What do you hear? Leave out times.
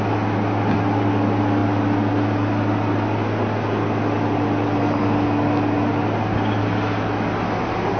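Steady low hum with a hiss of background room noise.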